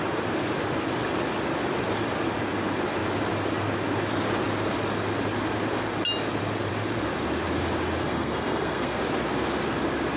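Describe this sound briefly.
Potomac River water rushing steadily over boulders and shallow rapids, with a low hum underneath that shifts pitch a few times.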